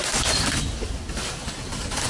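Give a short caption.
Hand work with wood and branches.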